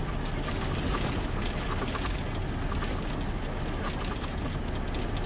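Semi-truck's diesel engine and road noise heard from inside the cab while driving, a steady low rumble.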